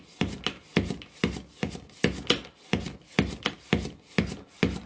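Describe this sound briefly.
Hand vacuum pump working a vacuum lid on a glass jar.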